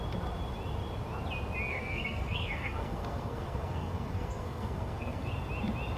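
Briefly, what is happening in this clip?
Outdoor ambience.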